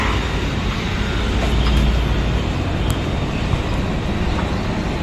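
Radio-controlled Cessna 182 model plane's motor and propeller droning steadily as it flies a low pass, over a steady low rumble.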